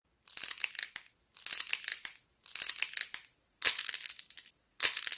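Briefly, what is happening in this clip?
A hardened, glossy-coated clay face being bent in both hands so its dried surface cracks.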